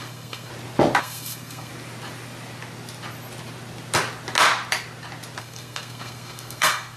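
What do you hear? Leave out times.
Plastic snap clips on the Asus Eee Slate tablet's case clicking as the cover is pressed shut around its edges by hand. The sharp clicks are irregular, some single and some in quick runs of two to four.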